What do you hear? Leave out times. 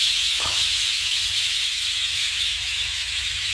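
Large flock of mynas calling all at once, a dense, steady hiss-like chatter with a few separate calls showing through.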